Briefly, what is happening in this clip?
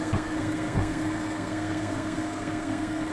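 Spaghetti with mussels and white fish simmering in a pan on the stove, a faint crackle over a steady low hum.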